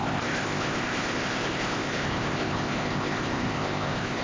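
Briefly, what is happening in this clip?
Sawmill machinery running: a steady, even noise without distinct strikes or rhythm.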